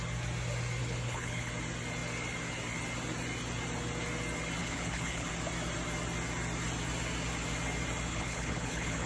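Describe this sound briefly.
Steady low hum with an even hiss from aquarium equipment running: water pumps and air bubblers on large fish tanks.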